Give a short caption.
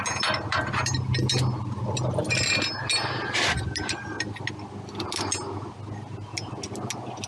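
Irregular metallic clicks, clinks and taps of hand tools and steel parts while the old turnbuckle stabilizer's pin and cotter-pin hardware are worked free.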